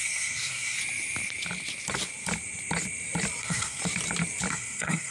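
Stone pestle knocking and grinding in a stone mortar (cobek) as spice paste is worked by hand: irregular knocks with a dull thud, about two or three a second, starting about a second in and getting stronger toward the end. A steady high chorus of night insects runs underneath.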